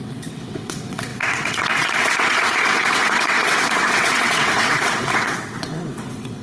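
Audience applauding: a few scattered claps, then full applause from about one and a half seconds in, lasting about four seconds before dying away.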